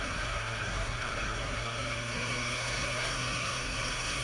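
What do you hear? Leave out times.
Small go-kart engine heard onboard, its buzz climbing in pitch as the kart accelerates.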